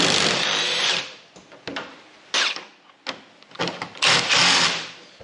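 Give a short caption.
Cordless Milwaukee power driver with a socket on it running in short bursts, backing out fender bolts.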